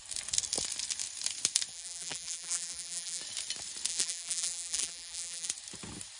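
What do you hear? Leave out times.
Chapati frying in fat on a flat iron pan over a wood fire.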